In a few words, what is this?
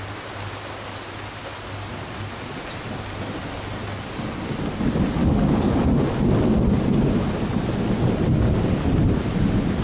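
thunderstorm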